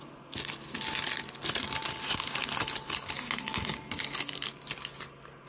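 Crinkling and crackling of a plastic-foil trading-card pack wrapper being handled and crumpled. It starts about half a second in and dies down near the end.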